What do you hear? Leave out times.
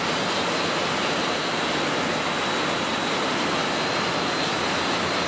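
Four-strand rope twisting machine running at speed, its rotating strand frame and drive making a loud, steady mechanical whir with a faint high whine over it.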